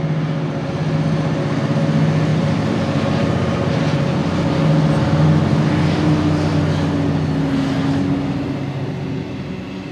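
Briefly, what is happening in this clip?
Three NSW 82 class diesel-electric locomotives hauling a loaded coal train under load, their engines giving a steady drone.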